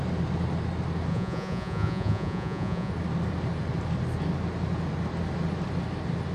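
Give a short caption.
Steady in-cabin drone of a car travelling at road speed: a low, even rumble of engine and tyres heard from inside the car.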